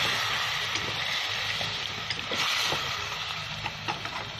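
Pieces of scad sizzling in caramel sauce in a metal pot, with chopsticks clicking against the pot as the fish is turned. The sizzle swells near the start and again about two and a half seconds in.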